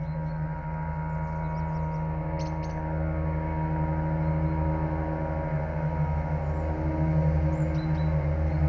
Pod Lipą, Borsuki, Poland - (835c AB) birds and approaching engine
Recording of birds, some approaching engine (not sure was it a car or maybe a plane), and an unknown machine pitch.
Recorded in AB stereo (17cm wide) with Sennheiser MKH8020 on Sound Devices MixPre6-II